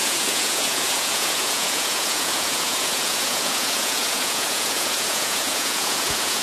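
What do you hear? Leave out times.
Steady rushing of a mountain creek cascading down granite slabs at the head of a waterfall, a constant even white-water noise.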